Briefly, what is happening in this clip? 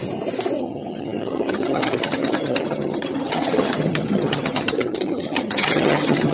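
A crowded flock of domestic pigeons cooing together in a continuous low murmur, with frequent sharp flutters and claps of wings as birds flap and jostle in the pen.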